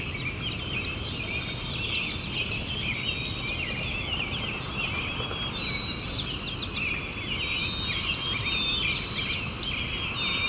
El Polin Spring, Presidio of San Francisco - Dawn Chorus
Dawn chorus at El Polin Spring in the Presidio of San Francisco, an urban national park. I recorded six channels, this sample is from the front stereo pair, MKH 20s on a Jecklin disk with Rycote ball gags.
San Francisco, CA, USA, 8 April 2012, 06:45